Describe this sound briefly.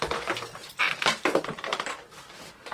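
Scattered clicks and knocks as the plug goes in and the switch is handled.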